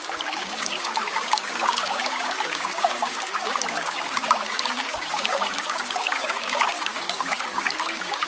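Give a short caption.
Running water trickling steadily, a constant wash full of small splashes, with no bass beneath it.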